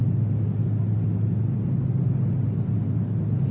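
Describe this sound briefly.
Steady low rumble of ambient city noise inside Big Ben's belfry, with the bells hanging silent and not yet struck.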